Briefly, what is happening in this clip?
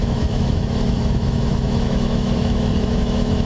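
Honda motorcycle engine running steadily at cruising speed, with wind rush on the mounted camera.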